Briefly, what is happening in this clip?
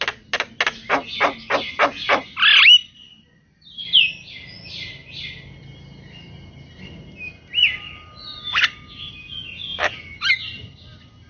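Male Javan myna singing: bouts of fast, harsh clicking rattles and chatter mixed with short whistled notes.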